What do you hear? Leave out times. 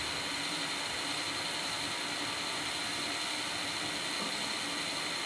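Homemade band sawmill running steadily: a continuous mechanical whir from its motor and band blade, with a constant high tone over it.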